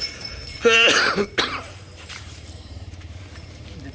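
A short, pitched vocal sound about a second in, the loudest thing here, over a faint steady background.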